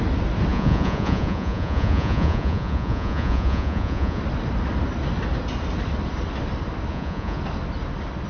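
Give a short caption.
R62A subway train running past on the elevated track: a steady rumble with wheels clicking over the rail joints.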